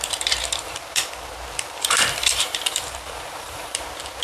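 Plastic parts of a Transformers Nightbird action figure clicking and tapping as it is handled and transformed. Scattered light clicks, with a sharper snap about a second in and a quick cluster of clicks around two seconds in.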